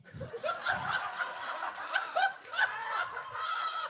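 A room of people laughing together, many voices overlapping, right after a punchline.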